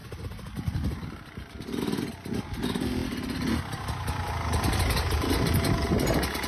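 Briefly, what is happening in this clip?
Dirt bike engine revving in repeated surges and falling back between them as the throttle is blipped to hop the bike over obstacles, with occasional knocks as the wheels land.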